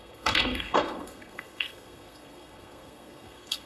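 Snooker shot: the cue tip strikes the cue ball with a sharp click, and about half a second later the cue ball clicks hard against an object ball. A fainter click follows about a second later.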